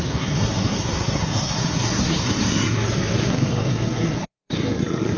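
A motor running steadily nearby, with a brief gap about four seconds in.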